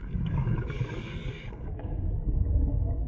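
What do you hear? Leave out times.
A scuba diver breathing through a regulator underwater: a hissing breath in alternates with a bubbling, gurgling breath out, over several breaths.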